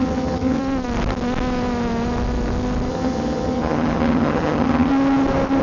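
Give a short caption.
Reptile 500 quadcopter's electric motors and propellers heard from the onboard camera, a loud steady hum.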